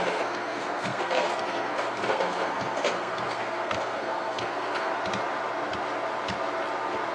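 A doorway baby jumper clicking and ticking irregularly, about two a second, as an infant bounces in it, over a steady background hiss.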